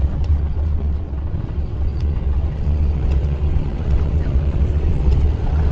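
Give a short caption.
VW Touareg driving slowly on a gravel mountain track, heard from inside the cabin: a steady low rumble of engine and tyres on gravel, with occasional faint ticks.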